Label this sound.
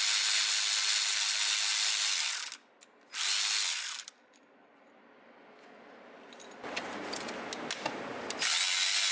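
cordless ratchet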